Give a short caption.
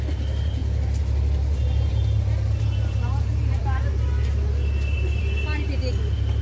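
Busy city street traffic.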